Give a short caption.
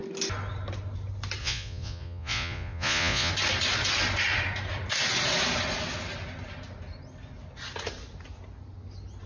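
Small screws and nuts clicking and rattling against galvanized steel greenhouse frame pieces as they are fitted by hand, in scattered clusters.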